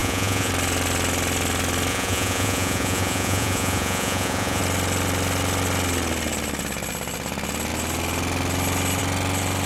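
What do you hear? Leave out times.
Small lawn mower engine running steadily on a homemade fuel-vapor feed.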